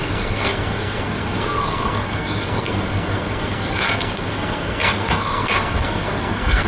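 Outdoor ambience with birds chirping now and then over a steady low hum, and a single sharp click about five seconds in.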